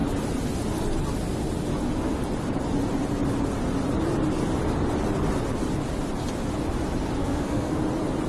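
Snowstorm wind blowing steadily, a low rumble with a wavering, moaning low tone.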